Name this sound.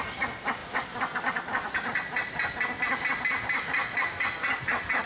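bird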